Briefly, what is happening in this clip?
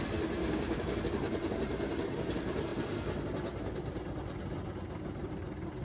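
Massey Ferguson 491 tractor's diesel engine running steadily.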